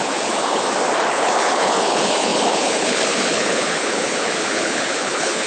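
Gulf of Mexico surf breaking and washing up on a sand beach: a steady rushing wash that swells slightly a second or two in.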